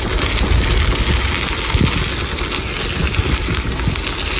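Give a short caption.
Bicycle tyres rolling over a gravel road, a steady crackling hiss.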